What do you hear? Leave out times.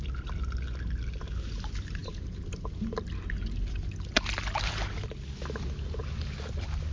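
Water sloshing and trickling, with scattered small knocks, over a steady low rumble.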